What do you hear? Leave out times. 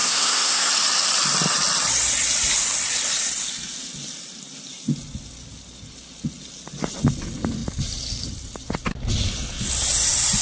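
Salt pork and salt beef sizzling in hot oil in a stainless steel frying pan, a steady hiss.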